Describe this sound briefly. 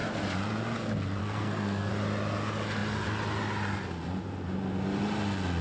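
Off-road 4x4's engine working through the course, revving up and down several times.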